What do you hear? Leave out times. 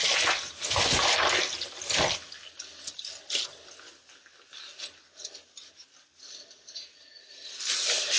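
Gloved hands mixing shredded pulled pork with its fat and juices in an aluminium foil pan.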